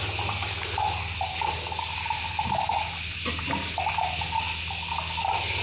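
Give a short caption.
Coconut water trickling and dripping from a freshly cracked coconut into a brass plate, in small irregular splashes.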